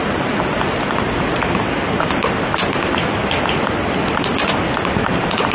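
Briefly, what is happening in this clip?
Scattered light clicks and taps at an irregular pace.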